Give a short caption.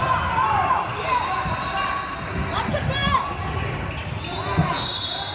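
Live youth basketball play in a gym: sneakers squeaking on the hardwood court, the ball bouncing and players and spectators shouting, all echoing in the hall.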